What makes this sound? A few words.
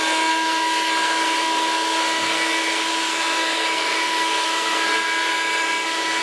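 vacuum motor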